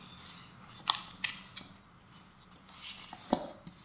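Thin pages of a Bible being leafed through by hand: a few faint paper rustles and flicks, about a second in and again near the end.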